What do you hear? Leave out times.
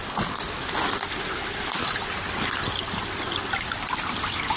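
A shallow woodland stream trickling, with irregular crunching and snapping footsteps on twigs and mud.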